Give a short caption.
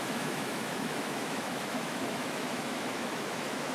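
Steady rush of fast-flowing water from a spring-fed stream.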